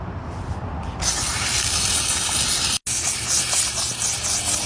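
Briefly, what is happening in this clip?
Steam cleaner jet hissing steadily as it blasts a plastic console tray.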